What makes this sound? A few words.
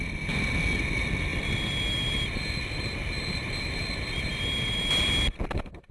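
wind noise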